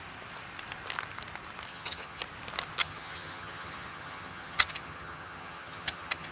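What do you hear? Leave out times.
Wood campfire crackling, with scattered sharp pops over a steady hiss.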